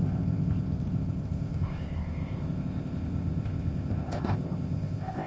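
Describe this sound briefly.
Backhoe loader's diesel engine running steadily while the backhoe arm works.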